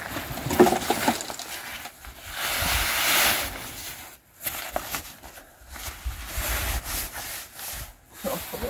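Nylon fabric and flexing frame of a pop-up tent rustling as it is collapsed, bundled and carried, with a louder rush of rustling about two and a half seconds in, and shoes scuffing on loose gravel.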